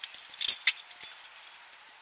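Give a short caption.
Small metal parts and fittings clinking and rattling in irregular bursts of short clicks as hardware is handled and fitted together.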